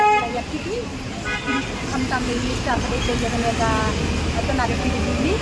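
Vehicle horns honking in street traffic: a loud half-second honk at the start, then shorter, fainter honks about one and a half and three and a half seconds in, over a steady low rumble of engines.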